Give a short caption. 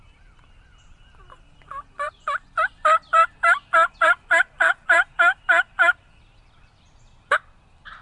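Turkey yelps.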